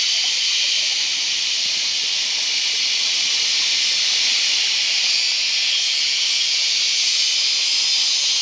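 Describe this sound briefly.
Hands splashing and rummaging among stones in a shallow forest stream.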